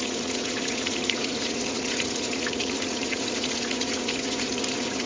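Intex sand filter pump running on its rinse setting: a steady motor hum under the rushing splash of water jetting from the drain outlet as the rinse resettles the sand in the filter.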